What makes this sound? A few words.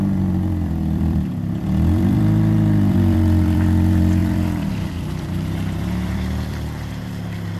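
pickup truck engine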